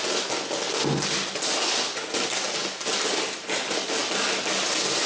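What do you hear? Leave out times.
Brown wrapping paper on a parcel being cut with scissors and ripped open.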